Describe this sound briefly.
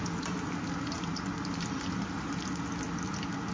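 Paneer pakoras deep-frying in hot oil: a steady sizzle with scattered small pops and crackles.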